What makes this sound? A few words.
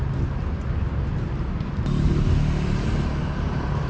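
traffic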